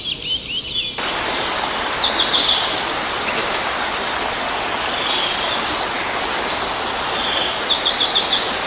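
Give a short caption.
Many short, high chirps and calls of forest birds, one after another.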